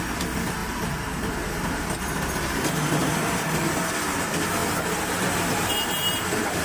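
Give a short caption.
Steady diesel engine and vehicle noise: a Komatsu PC120-5 excavator's engine running close by, mixed with road traffic.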